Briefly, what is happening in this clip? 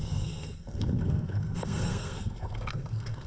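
Scuba regulator breathing underwater.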